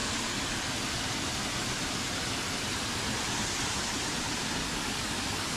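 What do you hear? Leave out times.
Waterfall rushing: a steady, loud wash of falling water.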